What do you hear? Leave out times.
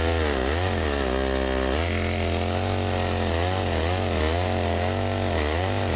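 Two-stroke chainsaw running under load, cutting wood.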